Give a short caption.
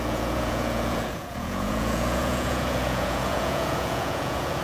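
JCB 3DX backhoe loader's diesel engine working under load as the front bucket pushes soil, its pitch rising and falling again and again as the throttle opens and eases.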